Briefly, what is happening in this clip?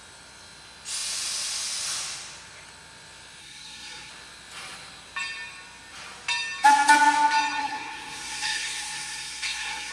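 Steam locomotive Tremont & Gulf #30.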